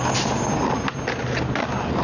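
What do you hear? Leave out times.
Skateboard rolling, grinding and sliding along a concrete ledge, with repeated sharp clacks of the board popping and landing.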